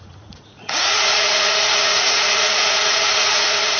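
Makita 12V max cordless drill spinning up about a second in with a rising whine, then running steadily at full speed, powered by its rebuilt BL1016 battery pack with new 18650 cells.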